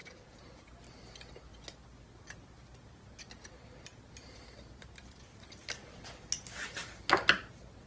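Scattered faint plastic clicks and taps from handling a small DC motor and its replacement plastic housing while lining up the screw holes, with a brief burst of louder clacks about seven seconds in.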